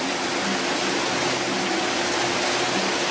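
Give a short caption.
Rushing floodwater making an even, steady hiss.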